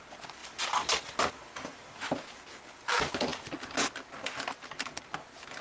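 Scattered light clicks and knocks of steel bar clamps being set on a small wooden cabinet and tightened during a glue-up. The loudest knock comes about three seconds in.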